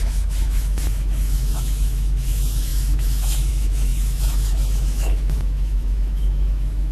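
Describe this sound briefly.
Repeated rubbing strokes, as in hand sanding or polishing a knife during restoration, over a steady low hum.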